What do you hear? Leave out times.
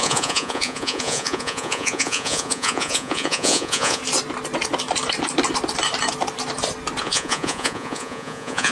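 Close-up eating sounds: a man tearing and chewing a piece of meat held in his hands, a quick, irregular patter of small smacks and crackles.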